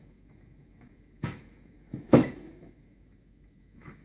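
Two sharp knocks, a little under a second apart, the second one louder with a brief ring, as the plasma TV's aluminium chassis frame is pulled free and lifted off the display panel.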